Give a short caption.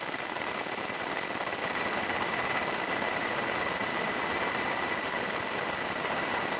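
Helicopter turbine and rotor noise heard from on board.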